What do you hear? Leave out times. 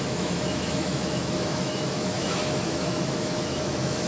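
CNC laser cutting machine cutting sheet metal.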